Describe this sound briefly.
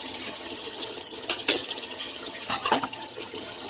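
Water running steadily, like a kitchen tap, with a few light knocks scattered through it.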